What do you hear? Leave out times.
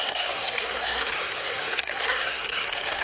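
Small plastic toy dump truck pushed by hand over dirt and stones, its wheels and plastic gears making a steady whirring, clicking rattle.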